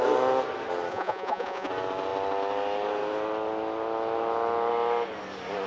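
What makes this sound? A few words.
motorcycle engine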